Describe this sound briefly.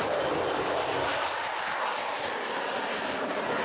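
Avro Vulcan's four Rolls-Royce Olympus turbojets at take-off power as the bomber climbs away: a loud, steady rushing jet noise.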